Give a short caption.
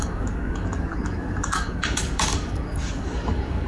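Small sharp metal clicks and taps from handling a 2.5-inch SSD.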